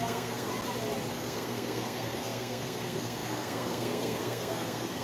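Steady rushing and trickling of running water from aquarium filtration, with faint indistinct voices in the background.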